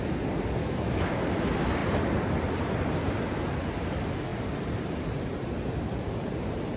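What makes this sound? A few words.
ocean surf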